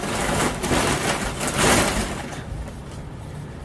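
A gift bag rustling as a hand rummages in it and pulls out clothes pegs, loudest about two seconds in and then dying away.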